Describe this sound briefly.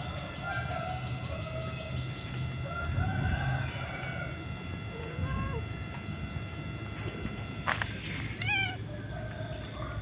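Insects trilling outdoors in a steady, rapid, even pulse, with birds chirping now and then.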